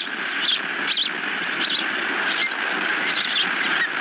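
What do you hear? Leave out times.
Wind rushing over the microphone.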